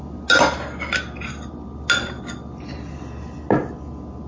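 Metal spoon knocking against a mixing bowl as melted butter is spooned in: four sharp clinks with a short ring, irregularly spaced, the first about half a second in the loudest.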